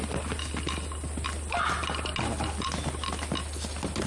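Saddled horses' hooves knocking and shuffling on dry dirt in irregular clops, with a short breathy noise about two seconds in.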